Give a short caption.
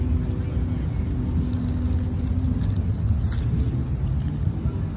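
Steady low rumble of city traffic with a constant engine hum, with a few faint, short, high chirps now and then.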